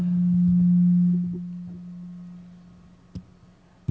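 A low steady hum from the stage sound system, swelling to its loudest about a second in and then fading away over the next two seconds, with a faint click near the end.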